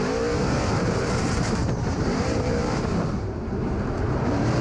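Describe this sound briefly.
Formula Drift Mustang RTR's V8 engine heard from inside the cabin during a drift run, revving up and down over and over in quick sweeps.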